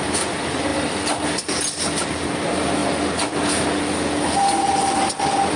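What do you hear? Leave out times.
Copper tube cutting and end-forming machine running continuously.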